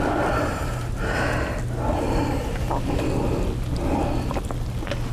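Soft breathing, about one breath a second, with a few faint clicks and scrapes of a spoon against a stainless saucepan as thick hot toffee is poured out. A low steady hum runs underneath.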